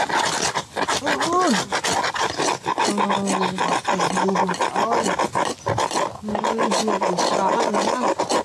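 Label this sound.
scraping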